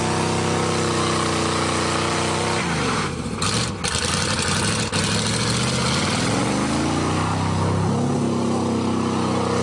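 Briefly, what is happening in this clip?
A 1988 Chevrolet pickup's 305 small-block V8 held at high revs as the truck spins its rear tyres through mud.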